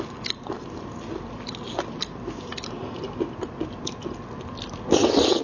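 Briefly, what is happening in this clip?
Raw soy-sauce-marinated shrimp being pulled apart and peeled by plastic-gloved hands: many small, sharp crackles and clicks of shell and flesh separating.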